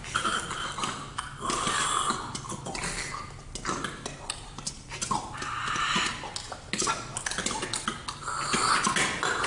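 Soft, unpitched vocal sounds from a six-voice ensemble: breathy hisses and exhalations that swell and fade, scattered with short clicks. This is an extended-technique passage of a contemporary vocal piece rather than sung notes.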